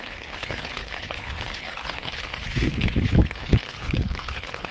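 Steady hiss of rain falling on a flooded paddy field, with a few low thumps about two and a half seconds in.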